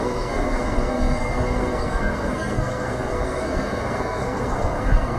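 Freight train of covered hooded wagons rolling away along the track, a steady low rumble of wagon wheels on the rails.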